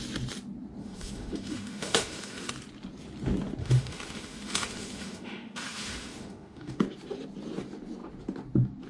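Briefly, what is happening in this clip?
Plastic shrink-wrap film being cut, torn and peeled off a cardboard box.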